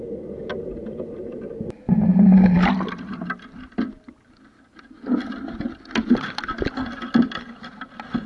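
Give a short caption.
Muffled sound picked up by an underwater camera in its housing on a fishing rig: a steady low hum with a deeper rumble that comes and goes.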